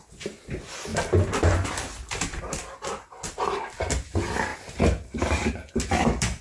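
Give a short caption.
Pet dog whimpering on and off close to the microphone, among many short clicks and knocks.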